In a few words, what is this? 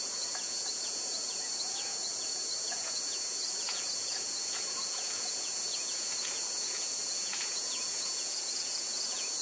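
insects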